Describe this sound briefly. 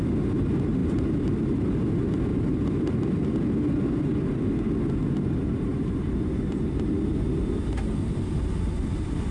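Steady, loud, low rumble inside a Boeing 757-300's cabin during the landing rollout: engine and airflow noise with the rumble of the wheels on the runway.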